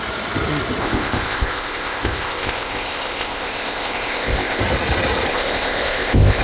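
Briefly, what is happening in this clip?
Water running from an outdoor garden tap and splashing into a plastic pond basin, a steady hiss with scattered knocks as the basin and plant are handled.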